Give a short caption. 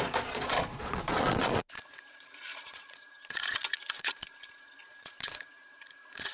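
Small metal burner fittings being picked up and handled on a steel workbench: scattered light clicks and rattles.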